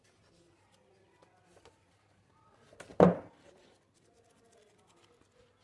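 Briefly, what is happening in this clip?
Pages of a paperback school workbook being turned by hand.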